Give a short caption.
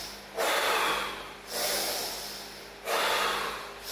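A man breathing hard, out of breath from circuit training with deadlifts, burpees and chin-ups.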